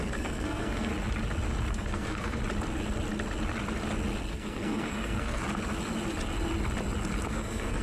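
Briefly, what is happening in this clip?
An electric mountain bike riding a rough dirt trail: steady tyre noise and wind buffeting the action camera's microphone, with scattered clicks and rattles from the bike.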